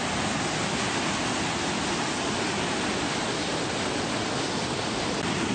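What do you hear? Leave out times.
Fast canal water pouring from an outlet and churning into white water, a steady rushing noise.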